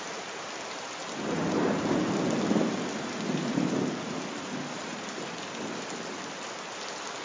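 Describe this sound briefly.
Heavy rain falling steadily through the trees, with two rolls of thunder.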